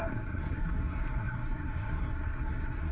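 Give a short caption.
Steady wind rush over a helmet's built-in microphone, over the running parallel-twin engine of a Triumph Street Scrambler riding a dirt road.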